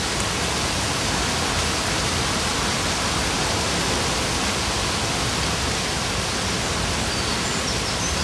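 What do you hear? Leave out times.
Steady, even rushing outdoor background noise with no distinct events.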